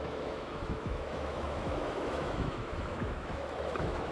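River rapids rushing and splashing around the bow of a canoe as it runs through white water, with wind and spray buffeting the microphone.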